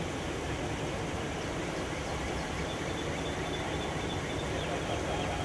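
Steady outdoor background noise: an even rushing hiss over a low rumble, without any distinct events.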